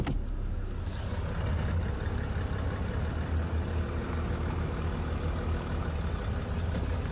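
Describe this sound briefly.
A car's engine idling with a steady low hum, heard from inside the car with the door open.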